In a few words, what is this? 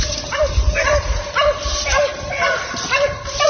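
dog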